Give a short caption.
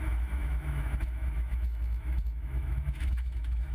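Inside the cabin of an Opel Corsa B rally car at speed: the engine running under a heavy low rumble.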